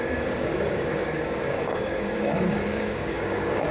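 Steady background machine noise, with two short sharp clicks about two seconds apart as a screwdriver works at a car's door trim panel.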